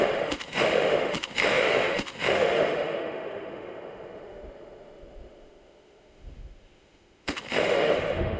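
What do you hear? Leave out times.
Romanian AK-47 rifle firing 7.62×39 mm rounds close up.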